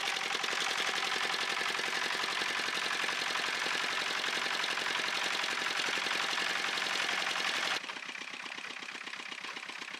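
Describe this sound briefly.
A small engine running steadily with a rapid knocking beat.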